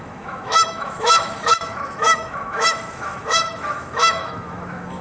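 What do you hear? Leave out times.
Geese honking.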